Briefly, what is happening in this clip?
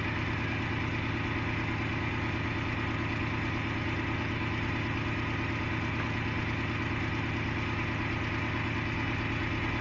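A heavy engine idling, a steady unchanging drone with no revving.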